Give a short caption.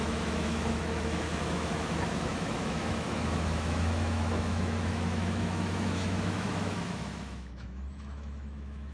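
A motor vehicle engine running steadily under loud rushing noise.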